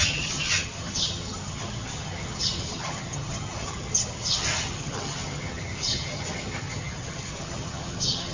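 Small birds chirping: a short high-pitched note repeating about once a second, with quick downward-sliding chirps every second or two, over a low steady background rumble.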